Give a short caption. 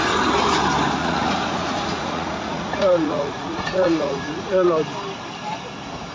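Pakistan Railways passenger train rolling out past the platform, its coaches making a steady rumble that fades gradually.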